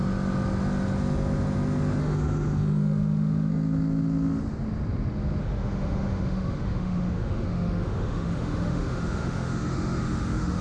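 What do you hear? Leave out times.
2021 Kawasaki Z650's parallel-twin engine running under way, its pitch stepping up and down with the throttle.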